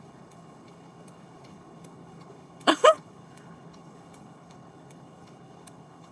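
A car's indicator flasher ticking steadily, about three ticks a second. A brief voice sound about two and a half seconds in is the loudest thing.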